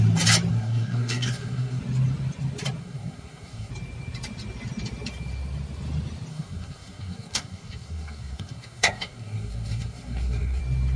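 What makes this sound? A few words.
screwdriver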